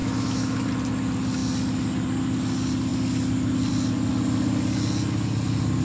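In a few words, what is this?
motor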